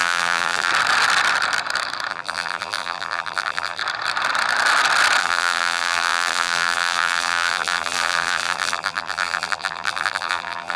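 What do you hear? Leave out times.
Motorcycle riding at speed on a track, heard from a camera mounted on the bike.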